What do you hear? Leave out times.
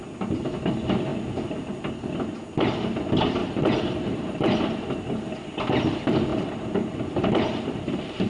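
New Year's Eve fireworks going off all over a town: a steady rumble of distant bangs and crackling.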